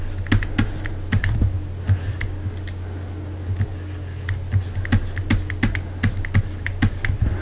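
Light, irregular clicks and taps of a stylus writing on a tablet, over a steady low electrical hum.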